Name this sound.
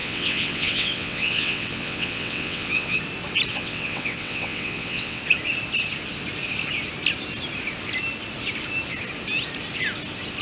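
insects and birds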